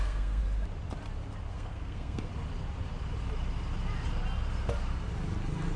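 Busy street-side market ambience: a steady low rumble of traffic with indistinct background voices, and a few faint clicks.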